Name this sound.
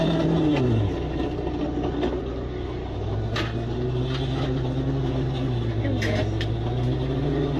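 motor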